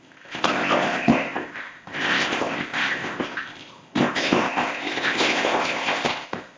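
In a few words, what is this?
toy cars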